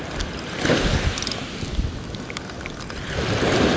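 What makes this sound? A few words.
waves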